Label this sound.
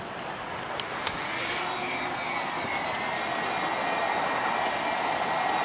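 drone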